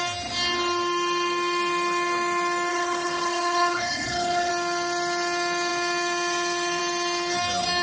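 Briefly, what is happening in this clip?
CNC router spindle running at 20,000 rpm with a 12 mm four-flute end mill taking a 5 mm-deep, full-width cut through MDF, a loud steady high whine.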